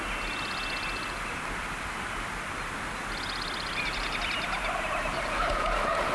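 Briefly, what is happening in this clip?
Wild turkeys gobbling.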